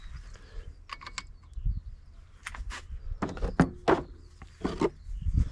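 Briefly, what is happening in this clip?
Irregular clicks and knocks of metal hand tools being handled at an outboard's propeller.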